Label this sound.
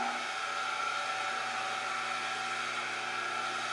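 disc sander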